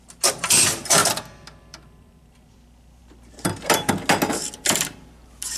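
1965 Gottlieb Bank-A-Ball electromechanical pinball machine clattering through its start cycle: two bursts of rapid relay and switch clicking about three seconds apart, with a third starting near the end.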